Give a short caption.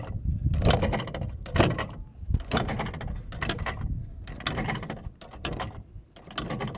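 Magnetic Flagman wigwag crossing signal mechanism running.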